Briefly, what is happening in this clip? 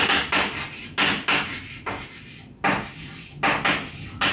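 Chalk writing on a blackboard.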